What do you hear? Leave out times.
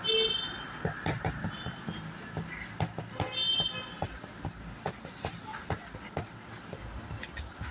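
Graphite pencil tapping and scribbling short strokes on paper, heard as a faint, irregular run of small clicks as tiny leaf marks are dabbed in.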